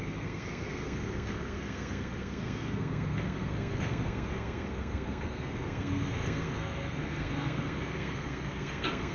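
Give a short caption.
Long-reach excavator's diesel engine running steadily under hydraulic load as the bucket scrapes and spreads bank soil, with a couple of brief knocks.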